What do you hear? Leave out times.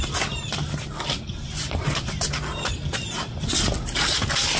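Kickboxing sparring in gloves and shin guards: a string of short, sharp knocks from gloved punches landing and shoes scuffing and stepping on concrete pavers.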